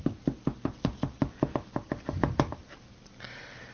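Butter knife chopping down through baked cheesecake squares and knocking against a metal baking pan in quick strokes, about six a second, stopping a little before three seconds in.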